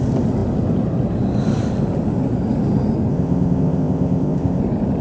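Steady low rumble of wind buffeting the camera microphone outdoors in winter.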